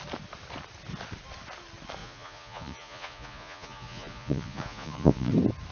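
Footsteps of a hiker on a sandy, gravelly dirt trail: irregular scuffs and thumps, heaviest and loudest near the end.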